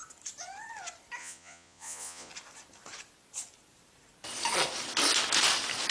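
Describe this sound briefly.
Puppy whimpering softly.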